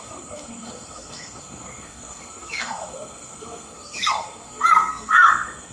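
Caged myna calling: two falling whistled sweeps, then two loud short calls in quick succession near the end.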